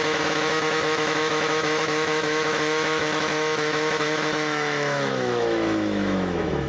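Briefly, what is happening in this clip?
Fire-sport competition pump engine running flat out while the team's attack run is pumping water.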